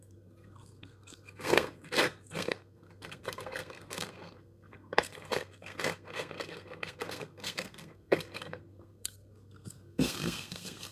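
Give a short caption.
Close-up chewing and crunching of a person eating McDonald's french fries, coming in irregular bursts with short pauses between.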